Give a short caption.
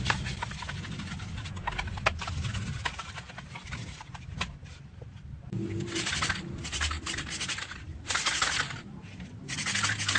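Candle wax rubbed along a wooden slide in repeated scraping strokes, waxing the slingshot's sliding barrel so that it moves smoothly.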